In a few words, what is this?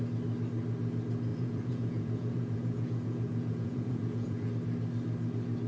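hum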